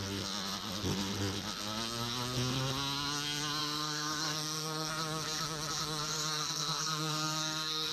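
Rotary tool spinning a slotted mandrel with sandpaper, polishing the exhaust port of a two-stroke chainsaw cylinder. The motor's hum rises in pitch about one and a half seconds in as it speeds up, then holds steady at high speed over the hiss of paper on metal.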